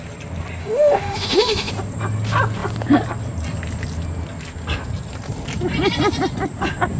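A young goat bleating in short calls while it is being washed down with a garden hose.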